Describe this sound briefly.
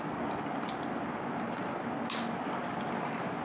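Eating sounds as puris are torn and chewed with the hands.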